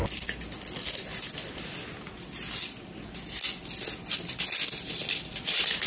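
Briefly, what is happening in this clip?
Chef's knife slicing a red onion on a plastic cutting board.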